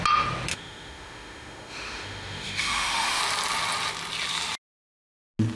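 A metal spoon clinks once, sharply, against a non-stick paniyaram pan as coconut oil is spooned into its cups. A few seconds later a hissing sizzle follows as batter goes into the hot, oiled cups; the sound cuts off abruptly near the end, then there is a single thump.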